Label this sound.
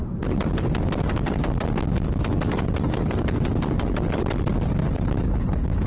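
machine gun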